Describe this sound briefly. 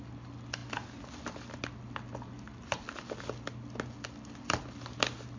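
White plastic courier mailer crinkling and crackling as hands peel its glued seal open, in many sharp irregular crackles, over a steady low hum.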